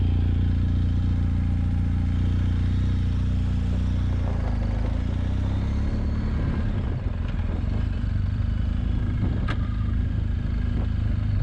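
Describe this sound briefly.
BMW R 1250 GS's boxer-twin engine running steadily under way.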